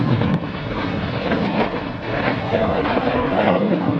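Stromboli summit vent in Strombolian eruption: a loud, steady rushing blast of gas jetting from the vent as it throws up glowing lava spatter.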